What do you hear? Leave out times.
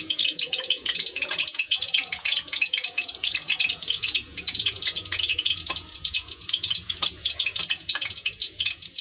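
A hand squeezing and beating a thin gram-flour, curd and water batter in a steel pot, breaking up lumps. It makes a steady wet sloshing and squelching, full of fast small splashy clicks.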